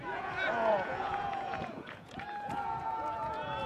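Several people shouting and cheering, with no clear words, ending in one long drawn-out yell held for over a second.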